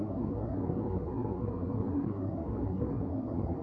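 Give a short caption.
Steady low rumble of downtown city ambience: distant traffic blended with a constant mechanical hum, with no distinct nearby events.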